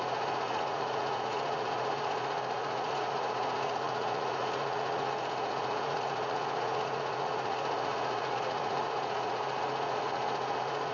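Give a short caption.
Steady mechanical whirring with a constant humming tone and a low hum beneath it.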